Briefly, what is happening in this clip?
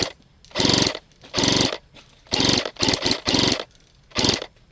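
Airsoft electric rifle (G&G F2000 AEG) firing on full auto, about a dozen rapid bursts.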